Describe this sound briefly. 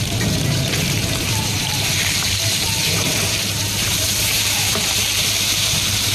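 Masala-coated fish frying in hot oil in a pan: a steady sizzle.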